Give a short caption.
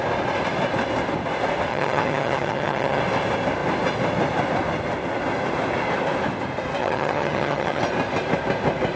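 Covered hopper wagons of a freight train rolling past, their steel wheels clattering and rumbling steadily on the rails.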